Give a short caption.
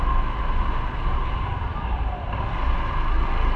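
Motorcycle engine running at low speed, a steady low rumble under road and wind noise.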